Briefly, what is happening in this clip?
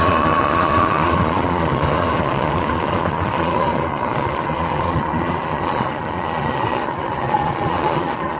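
Sur-Ron X electric dirt bike riding over grass: a steady electric motor whine with tyre and wind noise.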